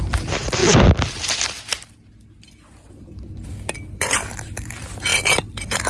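A loud knock with rustling about half a second in as the camera is handled and set down, then a brief dead silence, then soft crunching and scratching of dry, crumbly soil as fingers dig in it to pull weed roots.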